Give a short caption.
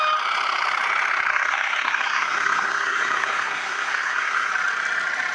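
N gauge model steam locomotive running on the layout track with a steady whirring, rushing running noise.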